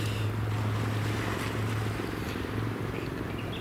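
Steady low engine drone, easing off after about two and a half seconds, over a steady hiss of wind and sea.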